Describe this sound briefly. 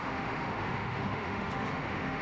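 Steady road and wind noise of a car, heard from inside its cabin.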